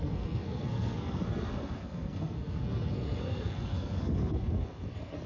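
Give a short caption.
A freight train of loaded flat wagons passing close by.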